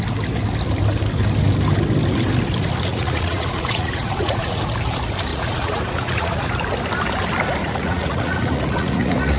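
Shallow stream flowing quickly over its earth bed, a steady rushing and trickling of water.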